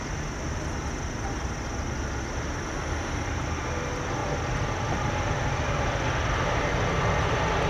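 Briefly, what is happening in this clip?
Boeing 767-300 jet engines running as the landed airliner rolls out down the runway.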